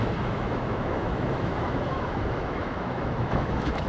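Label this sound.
water slide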